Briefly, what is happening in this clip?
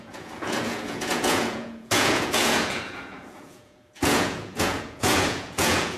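Knocking on sheet-metal bodywork.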